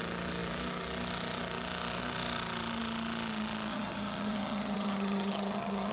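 Chevrolet Silverado's Duramax diesel V8 at full throttle under heavy load, pulling a weight-transfer sled, with a thin steady high whine above the engine note. The revs climb a step about one and a half seconds in and hold, and the sound cuts off abruptly near the end.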